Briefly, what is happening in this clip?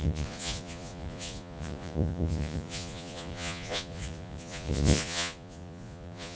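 Foil-lined plastic snack packet crinkling and crackling in the hands as it is handled and torn open, in irregular sharp crackles.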